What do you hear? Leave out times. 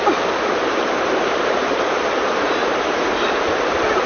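Steady rushing of a shallow river flowing over stones.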